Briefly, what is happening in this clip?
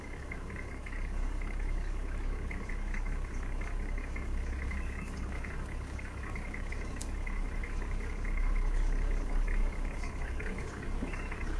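Vehicle engine running at low speed, a steady low rumble.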